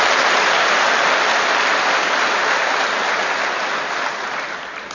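A large seated crowd applauding steadily in a big hall, the clapping dying away near the end.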